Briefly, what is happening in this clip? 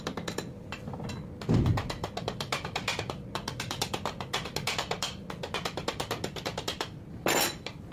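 Reassembly of a 24-volt alternator.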